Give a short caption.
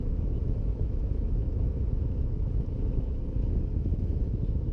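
Suzuki DR650 single-cylinder dual-sport motorcycle riding at a steady pace on a gravel road, heard as a steady low rumble of engine and ride noise.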